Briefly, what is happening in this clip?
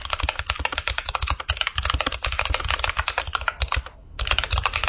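Typing on a GK61 mechanical keyboard fitted with lubed Gateron Optical Red linear switches.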